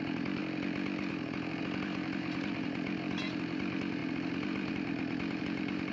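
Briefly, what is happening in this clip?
Two-stroke chainsaw engine running steadily at an even speed, with no cutting and no revving.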